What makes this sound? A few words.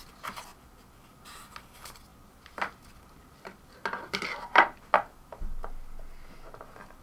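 shrink wrap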